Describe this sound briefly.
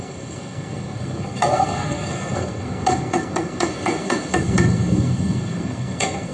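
Perforated steel ladle clinking against a steel saucepan as syrup-soaked boondi is scooped out of the sugar syrup.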